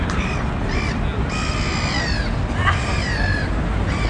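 A large bird calling with harsh, caw-like calls: a few short ones, then two longer ones in the middle, each falling a little in pitch, over a steady low background rumble.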